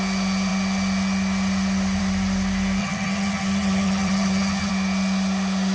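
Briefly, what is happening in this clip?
Electric random orbital sander running steadily with its sanding pad on the face of a wooden chopping board, giving a constant even hum throughout.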